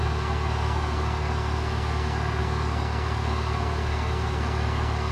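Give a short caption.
Van's RV-9A light aircraft's piston engine and propeller droning steadily, heard inside the cockpit.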